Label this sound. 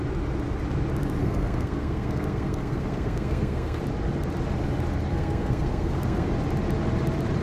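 car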